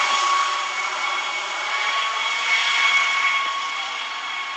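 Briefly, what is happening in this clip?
Air ambulance helicopter flying over and moving away: a steady rushing engine noise with a high turbine whine, slowly fading.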